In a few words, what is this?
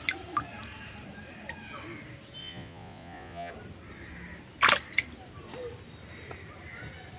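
water splashing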